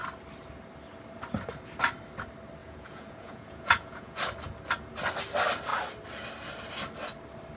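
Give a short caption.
A metal box rail slides down over metal conduit.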